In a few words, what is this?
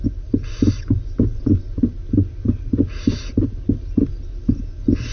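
barn owl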